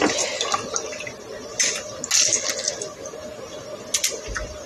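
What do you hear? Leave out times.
Lemon halves squeezed by hand over a glass jar, the juice spurting and dripping into it in several short spurts, with a few sharp clicks against the glass.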